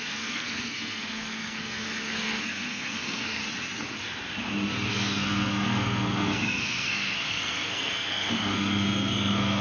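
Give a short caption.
CNC plasma cutter torch cutting carbon steel sheet at 63 A: a steady hiss of the plasma arc and its cutting air.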